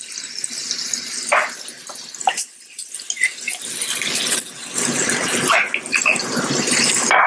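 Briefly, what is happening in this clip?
Soy-lime sauce sizzling in a hot cast iron skillet as honey is spooned into it from a glass jar.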